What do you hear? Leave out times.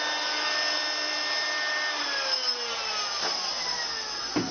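Oscillating cast saw running and cutting through a fiberglass leg cast at the toe. Its whine dips and wavers in pitch while it cuts, holds steady.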